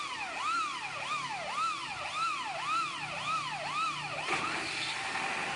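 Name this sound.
siren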